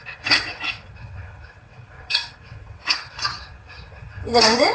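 Steel ladle clinking and knocking against the side of a cooking pot while stirring a thick curry, about six separate short clinks.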